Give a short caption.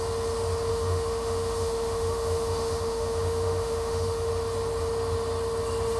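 Laser cutter engraving a wooden sheet: a steady machine hum with one constant mid-pitched tone running underneath.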